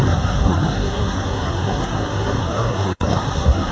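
Steady low rumble and hiss of engine and road noise inside a Volkswagen car's cabin as it moves slowly through city traffic; the sound cuts out for an instant a little over three seconds in.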